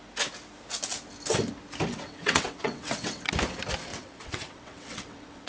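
A cat scrabbling and batting among shoes on the floor while hunting a cockroach: a string of irregular knocks, scuffs and rustles, over a faint steady hum.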